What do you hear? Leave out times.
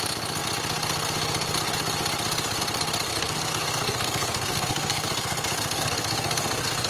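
A small engine running steadily, its tone shifting a few times along the way.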